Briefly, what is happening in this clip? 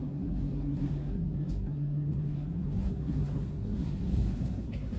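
Diesel engine of an Alexander Dennis E200 Dart single-deck bus heard from inside the saloon, running under load, its pitch rising and falling as the bus accelerates and changes gear, over a steady road rumble and interior rattles.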